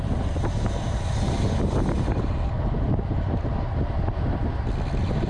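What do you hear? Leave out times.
Wind rushing over a bike-mounted camera's microphone at racing speed, about 40 km/h, mixed with tyre noise on asphalt: a steady low rumble with a few brief higher hissing passages.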